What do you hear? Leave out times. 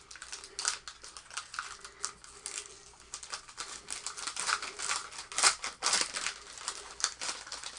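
A sealed foil trading-card pack being torn open and its wrapper crinkled by hand, giving irregular crackling and rustling.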